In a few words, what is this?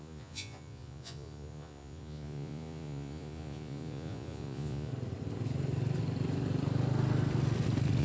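vehicle engine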